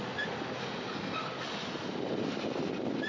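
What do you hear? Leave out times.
Double-stack intermodal well cars of a freight train rolling past close by.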